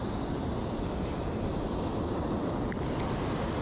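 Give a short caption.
Ocean surf breaking and washing up a sandy beach in a steady rush, with wind buffeting the microphone.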